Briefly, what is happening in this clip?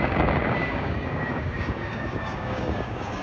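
Twin-engine jet airliner passing overhead: steady loud jet engine noise with a high whine that slowly falls in pitch as it goes by.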